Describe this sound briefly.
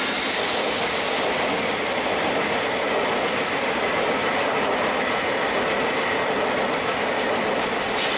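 Freight train of tank wagons hauled by an electric locomotive approaching and rolling past close by, its wheels clattering on the rails.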